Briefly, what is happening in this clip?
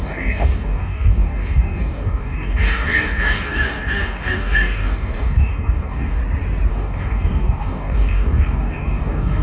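Outdoor ambience: small birds chirping over a steady low rumble of wind on the microphone.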